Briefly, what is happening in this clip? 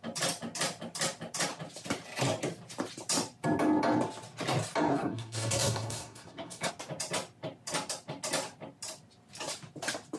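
Irregular metal knocks, clunks and scrapes from a VW air-cooled engine on a floor jack as it is rocked and pushed against the transaxle, in bursts with pauses between. The engine will not seat because its 12-volt flywheel is too big for the 6-volt transaxle's housing.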